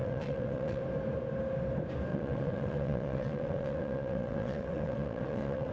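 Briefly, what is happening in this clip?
Running noise inside the passenger compartment of an EN57 electric multiple unit at speed. A steady traction-motor whine climbs slowly in pitch as the train keeps gaining speed, over loud rolling noise and scattered clicks of the wheels over rail joints.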